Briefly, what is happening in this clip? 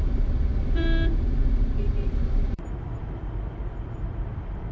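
Street traffic rumbling.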